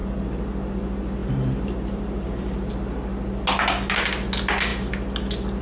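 Sharp clicks and clatter of apple snail shells and toothpicks against plates and bowls as the snails are picked out, bunched about two-thirds of the way through, with a few more near the end. A steady low hum sits underneath.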